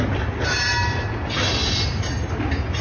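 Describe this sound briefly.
Freight cars of a Norfolk Southern mixed manifest freight train rolling past: a steady low rumble of wheels on rail.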